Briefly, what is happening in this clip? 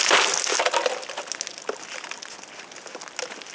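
Combat dagger slashing again and again through hanging water-filled plastic bottles: a dense run of sharp plastic cracks and crunches with water splashing.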